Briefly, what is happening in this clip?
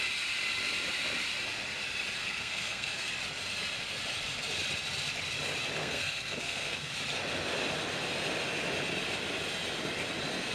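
Battery-powered Trackmaster motorized toy train switched on and running.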